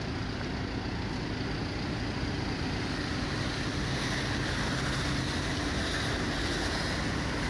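Steady rumbling noise of passing traffic that grows louder and brighter about four seconds in, as a vehicle passes.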